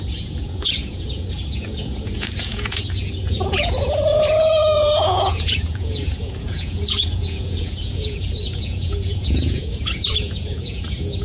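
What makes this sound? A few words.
chicken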